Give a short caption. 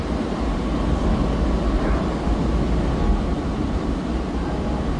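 Aria Express cable-hauled people mover tram in motion, heard from inside the car: a steady low rumble with a faint steady whine over it.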